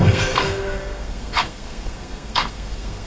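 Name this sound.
clock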